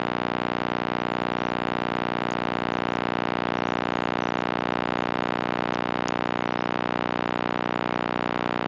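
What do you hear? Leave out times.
Mantled howler monkeys roaring in chorus overhead: a continuous deep, droning roar at an even level.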